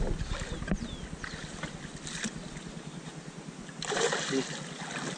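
A hooked fish splashing at the surface beside the boat as it is brought to the landing net, with a burst of splashing about three and a half seconds in. A single sharp knock about half a second in, and a few faint bird chirps.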